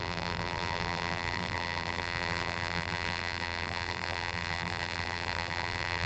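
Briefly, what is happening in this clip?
Freight train of hopper wagons rolling past.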